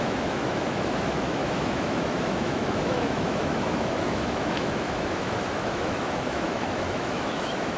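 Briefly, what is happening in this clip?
Whitewater of a river rapid rushing steadily, a continuous churning roar of falling, breaking water.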